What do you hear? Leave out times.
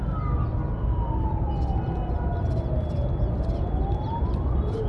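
A siren wailing.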